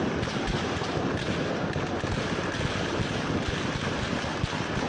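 Continuous loud crackling of dense gunfire, distorted by a phone microphone.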